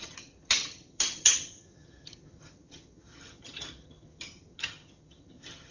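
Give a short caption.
Click-type torque wrench clicking over as the conrod nuts of a Holden 253 V8 are rechecked at torque.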